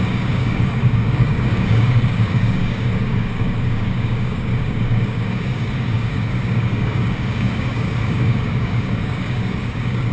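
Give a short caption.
Steady rush of wind from the airflow over a hang glider's wing and the wing-mounted camera's microphone in gliding flight, with a constant low rumble.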